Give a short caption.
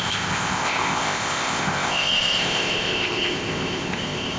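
A vehicle engine idles steadily with a low, even hum.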